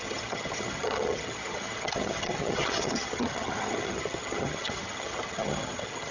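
Scattered sharp clicks and light knocks of fishing gear being handled aboard a plastic kayak, with some rustling, over a faint steady high-pitched hum.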